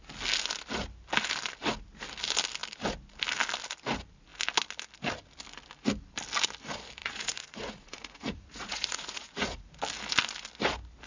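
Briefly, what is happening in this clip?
Clear slime full of Bingsu beads being squished and stretched by hand, giving crunchy crackles and pops.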